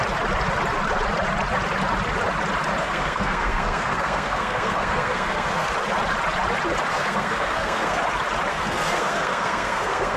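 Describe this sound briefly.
Shallow stream water running, a steady rushing babble.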